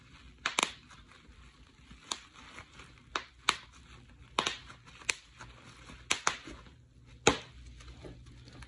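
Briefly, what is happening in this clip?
Plastic bubble wrap being popped by pinching the bubbles between fingers and thumbs.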